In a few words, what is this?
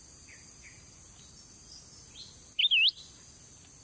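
gunshot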